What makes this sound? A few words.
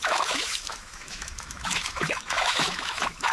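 fish splashing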